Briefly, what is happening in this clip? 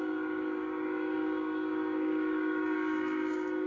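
Union Pacific locomotive's five-chime Nathan K5HL air horn sounding one long, steady blast of several notes at once, heard through a live webcam stream played on computer speakers.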